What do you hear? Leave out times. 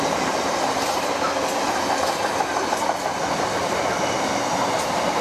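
Loaded container flat wagons of a heavy freight train rolling steadily past at close range: a continuous loud rumble and clatter of steel wheels on the rails.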